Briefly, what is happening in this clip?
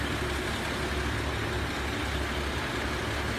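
KiHa 75 diesel railcar's engine idling steadily, a low, even hum with no change in speed.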